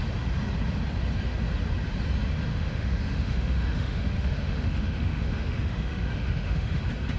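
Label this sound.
freight train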